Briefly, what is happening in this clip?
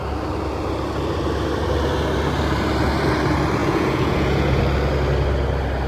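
Dump truck passing by on the road below.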